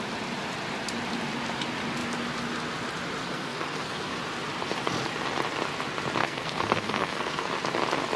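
Heavy rain pouring steadily onto wet pavement and standing water. It grows a little louder, with more separate drop hits, from about halfway through.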